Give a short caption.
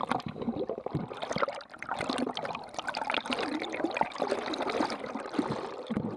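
Muffled water noise from a submerged camera: bubbling, sloshing and splashing that comes and goes in irregular stretches, broken by a few brief quiet gaps.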